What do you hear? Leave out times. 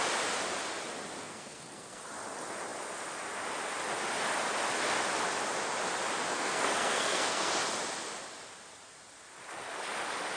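Sea waves breaking on a beach.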